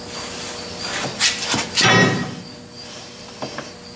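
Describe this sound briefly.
Cast-iron saddle of a Logan lathe sliding along the bed ways and being lifted off.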